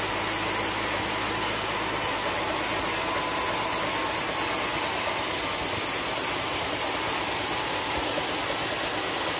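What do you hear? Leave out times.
Horizontal band sawmill cutting lengthwise through a long, dry hardwood log: the band blade runs in the wood over the mill's steadily running motor, a continuous, even noise with a few held tones.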